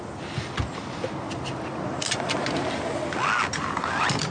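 Sharp clicks and rattles of things being handled inside a car, some in quick clusters, with a short rising squeak about three seconds in.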